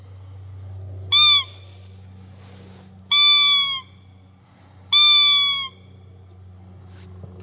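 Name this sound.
deer call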